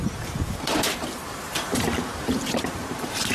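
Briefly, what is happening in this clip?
A washing machine being run to destruction.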